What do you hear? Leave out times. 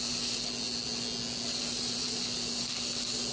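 Finishing Touch Flawless Brows battery eyebrow trimmer running steadily against the brow: a constant low hum with a hiss over it.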